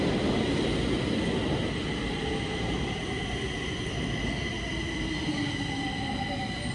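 Metro train running through an underground station: a loud rumble with a steady high whine, and a low tone sliding down in pitch over the middle seconds as the sound eases off slightly.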